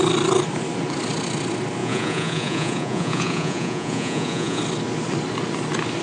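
Domestic cat purring faintly and steadily.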